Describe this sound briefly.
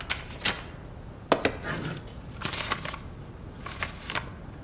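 Sheets of paper rustling and being handled, with scattered light knocks and clicks.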